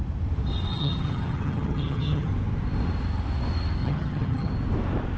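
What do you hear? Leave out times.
Street traffic with engines running and horns sounding now and then.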